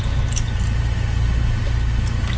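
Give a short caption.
Close-miked eating sounds, wet mouth noises and small clicks, over a loud steady low hum.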